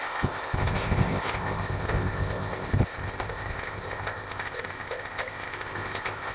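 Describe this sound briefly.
Case 770EX backhoe loader's turbocharged 3.9-litre diesel engine running under load as the front loader bucket works.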